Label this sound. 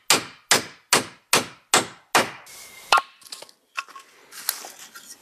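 axe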